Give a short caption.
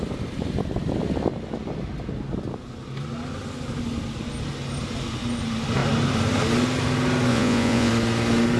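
Ferrari 250 GT's three-litre V12 running at low speed. Its note rises and falls with the throttle.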